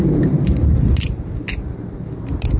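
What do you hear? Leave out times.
Butterfly-knife trainer being spun through rollovers: quick, irregular metallic clicks and clacks of the handles and pivots, over a low background rumble.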